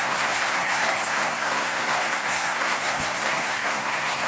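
Studio audience applauding: a steady, dense clapping.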